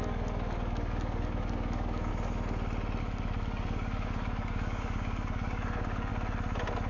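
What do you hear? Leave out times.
Motorcycle engine running steadily under way.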